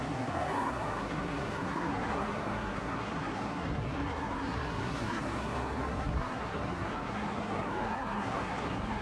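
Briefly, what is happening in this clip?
Road traffic.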